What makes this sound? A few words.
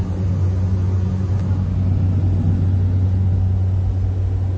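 aircraft engine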